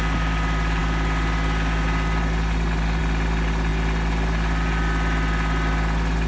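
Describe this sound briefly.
Kubota compact tractor's diesel engine running steadily at low revs while it pushes against the shed.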